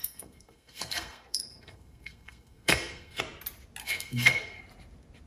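Motorcycle handlebar controls being fitted and worked by hand, the throttle and switch housings: a few scattered light clicks and knocks, the loudest about four and a half seconds in.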